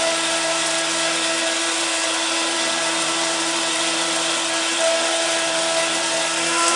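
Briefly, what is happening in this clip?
12-volt electric water pump driving a cone spray nozzle: a steady motor whine over the hiss of the spray.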